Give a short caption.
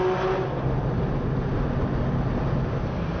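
Supercharged BMW E46 M3's S54 straight-six with a titanium exhaust and headers, accelerating hard. Its revs climb in several long pulls and fall back between them.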